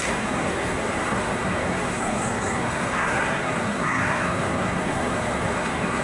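A crow cawing twice, about a second apart, midway through, over steady background noise. A sharp click comes just after the start, and faint high chirps sound just before the caws.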